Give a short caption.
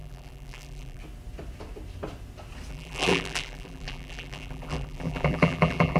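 Light metal clicks and knocks of a milling machine's leadscrew dial hub being slid and pushed onto the shaft at the power feed bracket.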